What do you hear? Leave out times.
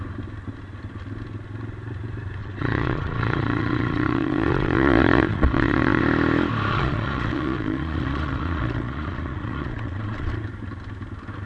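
A 140cc pit bike's single-cylinder four-stroke engine runs under way on a dirt track.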